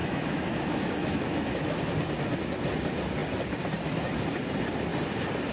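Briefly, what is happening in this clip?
Loaded hopper wagons of a freight train rolling past close by: a continuous heavy rumble and clatter of steel wheels on the rails.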